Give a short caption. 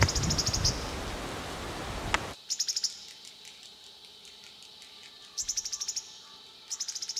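Nature-sound soundtrack.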